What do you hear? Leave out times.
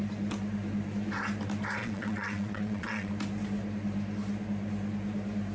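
Handheld spray bottle spritzing several times in quick pumps, in two groups.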